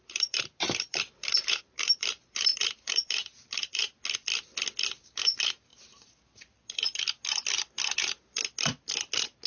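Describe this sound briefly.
Stainless steel ice cream scoop worked close up, its thumb lever squeezed over and over so the geared blade scrapes round inside the bowl.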